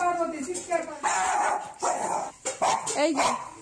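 Pet dogs barking in short bursts.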